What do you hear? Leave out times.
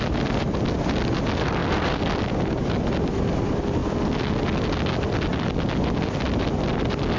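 Steady, loud wind buffeting on the microphone of a rider at speed on a Kawasaki Ninja ZX-10R. The bike's inline-four engine note sits faintly beneath it, slowly rising in pitch as it gathers speed.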